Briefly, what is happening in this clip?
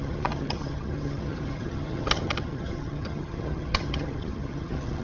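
Scattered light clicks and taps of small screws and a screwdriver being handled against the plastic bottom cover of a Dell Inspiron 15 laptop, about five sharper clicks over a steady low hum.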